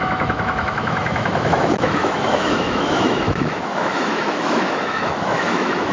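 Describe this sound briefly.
A Japanese level crossing's warning bell rings on in a fast, even ding-ding.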